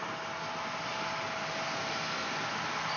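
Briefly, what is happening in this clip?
Sugarcane harvester running steadily: a low engine hum under a loud rushing noise.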